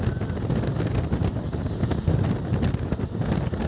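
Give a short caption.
Moving passenger train heard from an open coach door, with heavy wind buffeting the microphone over the coach's steady running noise on the rails.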